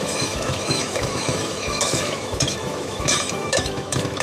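Tomato paste sauce sizzling and bubbling in a stainless steel pot while a metal spoon stirs it, with several sharp clinks of the spoon against the pot in the second half.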